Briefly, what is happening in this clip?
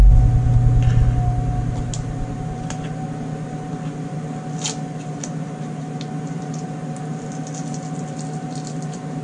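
Handling noise at a bench.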